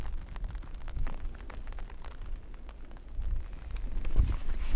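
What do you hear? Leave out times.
Wind buffeting the microphone as a steady low rumble.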